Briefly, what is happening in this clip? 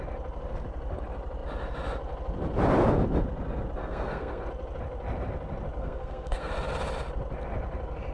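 Honda 125 cc motorcycle engine running at low speed with fairly steady revs through a slow U-turn.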